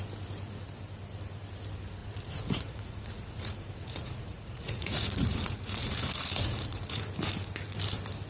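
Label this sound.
cat pawing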